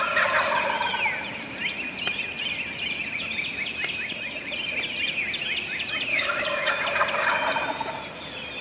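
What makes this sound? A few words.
turkey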